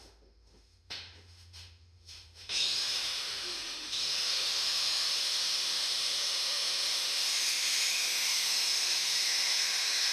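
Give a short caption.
A few knocks and clicks.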